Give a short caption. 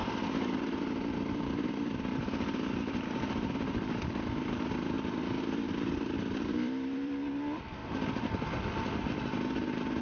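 Sherco 300 SE Factory two-stroke enduro motorcycle engine being ridden hard on dirt single track, its note climbing and falling with the throttle.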